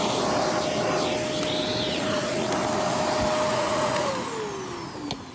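Shark Navigator upright vacuum running with a steady whine and rush of air, its clog just cleared, then switched off about three and a half seconds in, the motor winding down in a falling whine. A single click near the end.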